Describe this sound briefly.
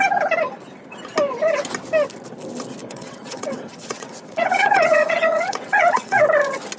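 Scissors snipping crepe paper, with paper rustling and handling clicks. Over them come a few bouts of high, wavering vocal sound.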